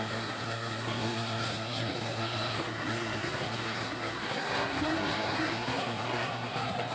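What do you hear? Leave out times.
Heavy diesel machinery running steadily, with a constant low engine hum under a dense mechanical din.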